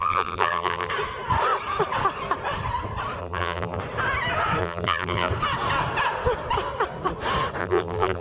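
People laughing, a dense stretch of laughter that cuts off abruptly near the end.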